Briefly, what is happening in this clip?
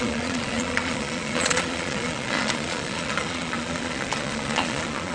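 Volvo EC360C high-reach demolition excavator's diesel engine running steadily under hydraulic load, with scattered cracks and clatters of brick masonry breaking and falling.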